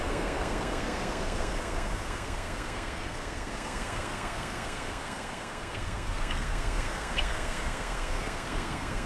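Atlantic surf washing on a sandy beach, with wind making a steady wash of noise. From about five and a half seconds in, a handful of short, high chirps from a small bird.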